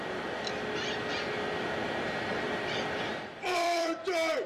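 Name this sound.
drill commands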